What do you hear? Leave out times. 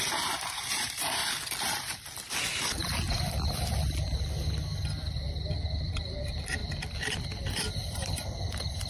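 A rubber-tapping knife shaves a thin strip of bark along the sloping tapping cut of a rubber tree.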